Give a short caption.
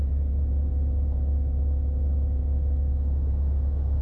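Tow truck engine idling steadily: a constant low hum that neither rises nor falls.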